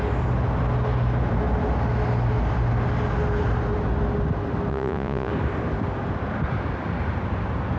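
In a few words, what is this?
motor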